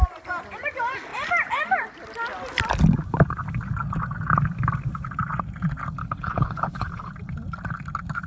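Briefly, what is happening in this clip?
Swimming-pool water heard through a phone in a waterproof case. It begins with muffled voices above the surface.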